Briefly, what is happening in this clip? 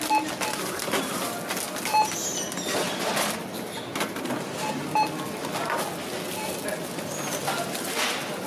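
Supermarket self-checkout.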